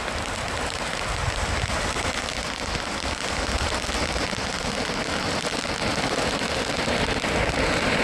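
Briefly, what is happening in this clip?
Läubli Elfenzauber conic fountain firework (a gold fountain with blinking strobe stars) burning with a steady hiss of spraying sparks and fine crackling.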